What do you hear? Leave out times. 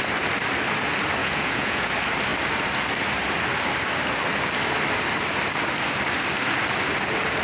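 Steady splashing of water pouring from a pipe outlet into a pool.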